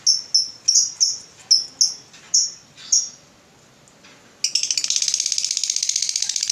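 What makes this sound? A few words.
lovebird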